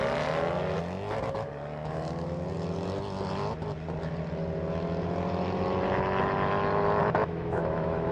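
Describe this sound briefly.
Koenigsegg Agera and Regera twin-turbo V8s at full throttle, launching side by side from a standstill and accelerating hard away. Their engine notes rise steeply at the launch and keep climbing.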